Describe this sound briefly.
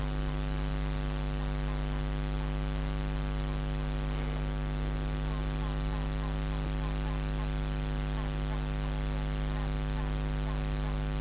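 Steady electrical hum with a stack of evenly spaced overtones, unchanging throughout.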